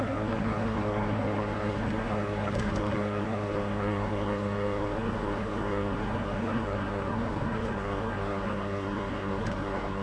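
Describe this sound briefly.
Small motor scooter engine running under way.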